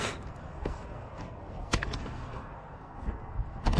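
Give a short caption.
Scattered knocks and rustles from a handheld camera being moved about, with footsteps on grass, over a steady low outdoor background.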